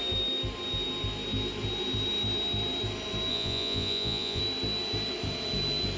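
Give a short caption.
Homemade electric jet engine running on a test stand.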